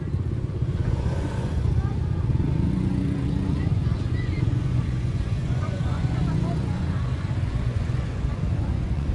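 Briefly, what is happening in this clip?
Busy street-market ambience: a steady low rumble of motorbike traffic with indistinct chatter of people in the background.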